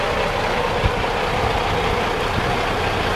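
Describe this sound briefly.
Semi-truck diesel engine idling steadily at close range, a continuous low rumble.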